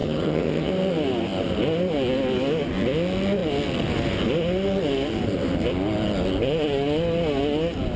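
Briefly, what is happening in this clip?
Yamaha YZ250 two-stroke single-cylinder motocross engine at racing speed, heard from the rider's helmet, its pitch rising and falling again and again as the throttle is worked and gears are changed.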